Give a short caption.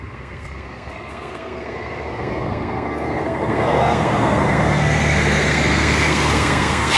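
A heavy lorry passing close on the highway.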